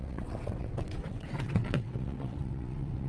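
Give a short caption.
French bulldog crying in a wavering, yodel-like howl.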